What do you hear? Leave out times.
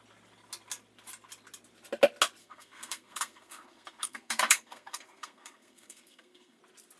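Bar clamps being adjusted and tightened on a glued-up dovetail box: scattered sharp metallic clicks and knocks at an irregular pace. A steady low hum fades away over the first two-thirds.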